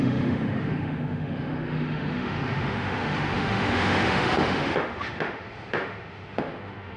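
A low rumble of passing traffic fades out, and a rushing noise swells and dies away. Near the end come four sharp knocks or taps, a little over a second and a half from first to last.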